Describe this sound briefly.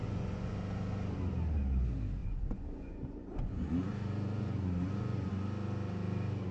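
VW 2.0 TDI CBBB four-cylinder common-rail diesel engine revved up and down repeatedly, each rev rising and falling in pitch.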